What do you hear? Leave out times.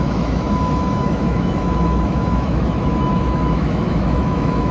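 JR Freight EH500 electric locomotive rolling slowly past at the head of a container freight train: a continuous heavy rumble, growing slightly louder as it draws alongside. A steady high hum runs over it.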